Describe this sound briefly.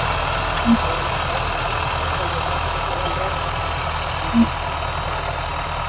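StrongBull 90 hp tractor's diesel engine running steadily under load while it pulls a 24-disc harrow through the soil, growing gradually fainter as it moves away.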